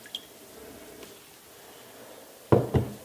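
Two dull knocks about two and a half seconds in. Just before the end a plastic bag starts crinkling with a steady hiss as citric acid powder is shaken out of it into a plastic tub.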